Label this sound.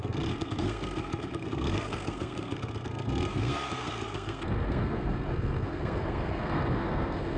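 motorbike engine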